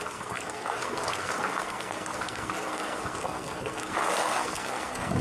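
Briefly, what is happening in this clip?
Sea water lapping and sloshing against rocks.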